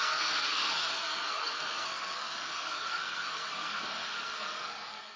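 Small quadcopter drone's propellers whirring as it hovers and flies, a steady hissing buzz that slowly gets quieter and fades out near the end.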